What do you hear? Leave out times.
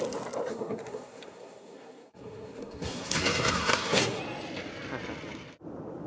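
Electric off-road race truck speeding past on desert gravel.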